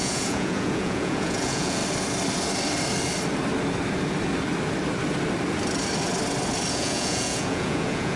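Bench-mounted abrasive wheel spinning with a steady whir while a small steel knife part, held in pliers, is pressed against it in passes. A high grinding hiss comes and goes several times as the part touches and leaves the wheel.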